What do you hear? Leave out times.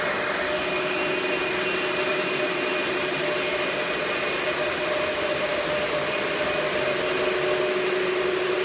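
A steady mechanical hum with a few steady tones over a loud, even noise, like an engine or motor running without change.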